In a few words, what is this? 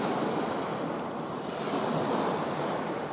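waves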